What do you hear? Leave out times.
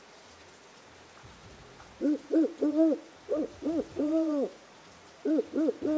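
A man calling like an owl with his voice, hand cupped at his mouth.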